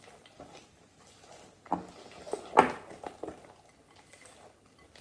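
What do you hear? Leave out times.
Spoon stirring thick brownie batter in a glass mixing bowl, with irregular scrapes and clinks of the spoon against the glass.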